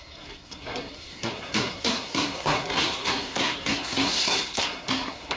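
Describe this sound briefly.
Metal hammering.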